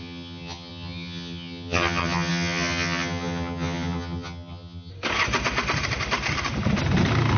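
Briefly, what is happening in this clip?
Polaris 400 4x4 ATV's two-stroke engine idling steadily.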